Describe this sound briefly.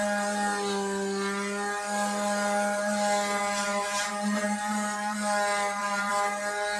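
Electric orbital sander running steadily against a wooden drawer front, a constant motor hum with a faint whine that shifts a little in pitch as it is pressed into the wood.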